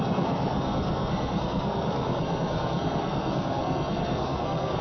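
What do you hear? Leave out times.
Minigun, an electrically driven rotary-barrel machine gun, firing a long continuous burst: shots so fast they merge into one loud buzzing stream.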